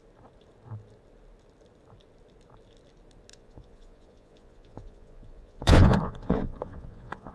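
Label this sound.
speargun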